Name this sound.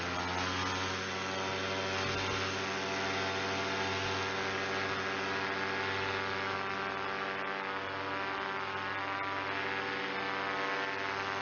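paramotor engine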